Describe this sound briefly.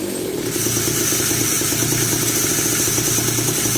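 Small 49 cc two-stroke engine of a homemade mini ATV running through a custom exhaust.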